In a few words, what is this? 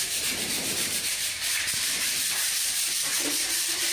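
sandpaper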